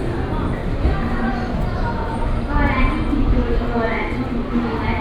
家樂福Carrefour, Tamsui Dist., New Taipei City - walking in the Discount store
walking in the Discount store